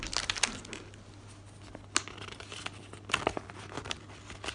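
Parcel packaging being handled and unwrapped: plastic wrapping and paper crinkling and rustling in short, scattered crackles.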